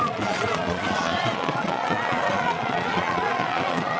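Many spectators shouting and cheering at once, with the skaters' blades scraping on the ice.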